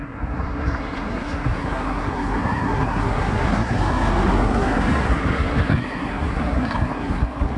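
An SUV passing close by on the road, its tyre and engine noise swelling to a peak about halfway through and then fading. Steady wind rumble on the microphone runs underneath.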